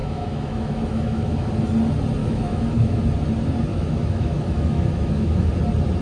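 KONE elevator car travelling in its shaft, heard from inside the cab: a steady low rumble and hum with a faint steady tone.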